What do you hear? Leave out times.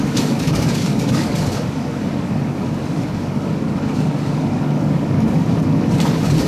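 Mercedes-Benz Sprinter van heard from inside the cab while driving along a wet road: a steady low engine and road rumble with tyre noise.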